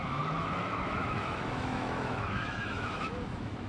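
Muscle car engine held at high revs with loud tire skidding noise from spinning rear tires, as in a drag-strip burnout; the tire noise stops a little after three seconds in.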